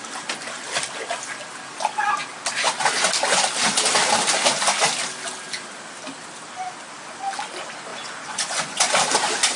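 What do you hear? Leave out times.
Water splashing and sloshing as two dogs wade and scramble about in a plastic kiddie pool, in two busy spells with quieter paddling between.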